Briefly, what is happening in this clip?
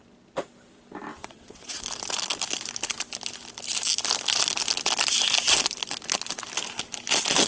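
Clicks and light knocks as a sealed hockey card box is handled.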